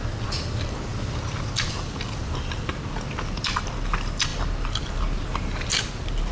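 A person chewing a mouthful of fried fish and rice, faint and close, with about half a dozen short sharp clicks scattered irregularly through it.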